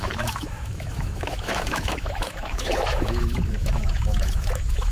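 Water splashing and lapping around a small boat moving on still swamp water, over a steady low rumble, with louder splashes about two and three seconds in.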